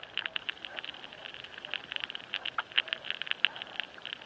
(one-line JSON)
{"title": "Pilveliai, Lithuania, toadpoles feeding", "date": "2021-06-05 17:25:00", "description": "Hydrophone in the pond with toadpoles", "latitude": "55.58", "longitude": "25.59", "altitude": "132", "timezone": "Europe/Vilnius"}